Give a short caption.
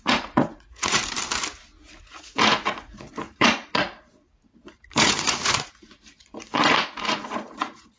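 A deck of tarot cards being shuffled by hand.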